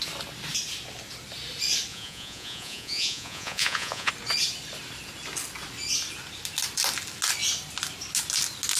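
Short bird chirps repeat about once a second over crisp crackles and clicks of stiff, wet banana leaf being folded and pressed by hand. The crackling is thickest in the last few seconds.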